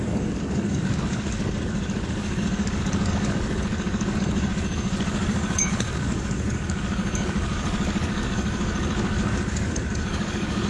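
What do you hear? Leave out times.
Small boat's outboard motor idling steadily, an even engine hum with no change in speed.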